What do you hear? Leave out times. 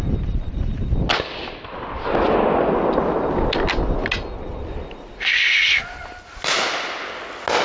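Twelve-bore shotguns firing at driven pheasants: an irregular string of shots, some loud and close, many fainter and farther off, each trailing away in echo.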